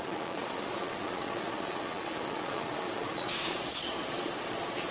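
Cabin noise inside a 2010 NABI 31-LFW CNG transit bus under way: its Cummins L-Gas engine and the road make a steady rumble. About three and a half seconds in there is a brief hiss with a short high squeal, loudest at about four seconds.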